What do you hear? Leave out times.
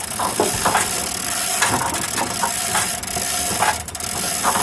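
Manual chain hoist being hand-pulled to lift an engine out of a car: an irregular run of sharp mechanical clicks and chain rattles.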